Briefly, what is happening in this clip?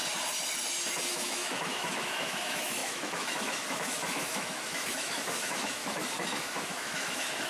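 Trains running past on the tracks: a steady rolling rumble with rhythmic wheel clatter over the rail joints.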